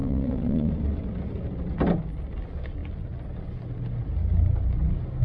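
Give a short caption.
Rain on a car heard from inside the cabin: a steady hiss with scattered sharp taps of drops hitting the roof and windshield, over the low hum of the idling engine and nearby traffic.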